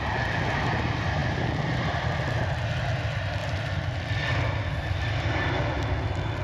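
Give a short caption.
Jet airliner engine noise, a steady low rumble.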